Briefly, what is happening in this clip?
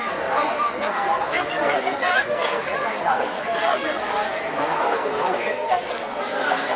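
Crowd of children and adults chattering and calling out, many voices overlapping with no single speaker standing out.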